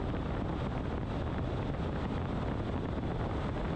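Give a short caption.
Steady running noise of an ÖBB class 4024 Talent electric multiple unit at about 140 km/h, heard in the driver's cab: wheels on rails and rushing air.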